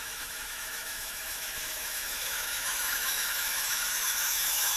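Small battery-powered Pequetren toy trains running on their plastic plateway track: a steady high whirr that grows louder over the last few seconds.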